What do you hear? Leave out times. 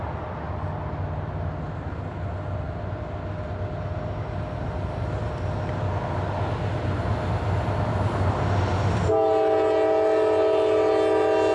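Norfolk Southern intermodal freight train approaching behind two GE diesel locomotives, an AC44C6M and an ET44AC, with the low drone of the engines swelling over the rumble of the train.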